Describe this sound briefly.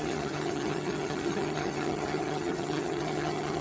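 Heidelberg folding machine running with a steady mechanical hum.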